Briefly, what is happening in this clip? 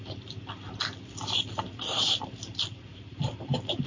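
Close-miked wet, sticky squelches and smacks of curry and rice being squeezed and mixed by fingers and eaten, an irregular run of short clicks.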